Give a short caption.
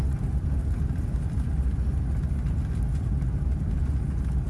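Airbus A380 landing, heard from inside the cabin.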